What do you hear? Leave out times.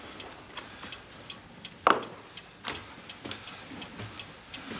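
Clock ticking.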